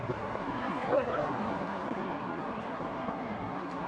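Steady road traffic noise from cars passing on a city street, with a brief voice fragment about a second in.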